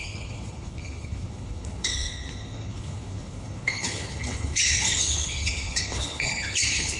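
Badminton shoe soles squeaking on the hard court floor during a doubles rally: short, high squeaks, coming faster and louder in the second half. A few sharp knocks, racket hits on the shuttlecock, stand out about two and four and a half seconds in.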